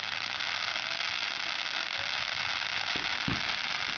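Fireworks going off at ground level: a steady dense fizzing crackle, broken by two sharp pops in quick succession about three seconds in.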